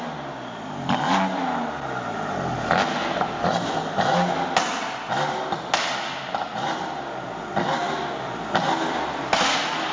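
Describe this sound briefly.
BMW M4 F82's twin-turbo straight-six revved again and again while parked, through its modified exhaust. The pitch rises and falls repeatedly, with many sharp pops and cracks from the tailpipes.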